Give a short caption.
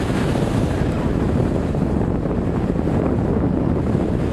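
Steady wind rumble buffeting the microphone at the bow of a moving boat, over the rush of water along the hull. It fades in over the first moment.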